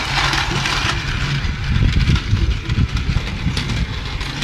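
Tomy Plarail battery-powered toy train running on plastic track, a motor whir with clicking wheel clatter. It is loudest as the train passes close at the start and slowly fades.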